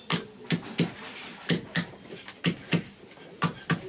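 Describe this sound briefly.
Small hand hammer tapping a workpiece laid on a steel plate.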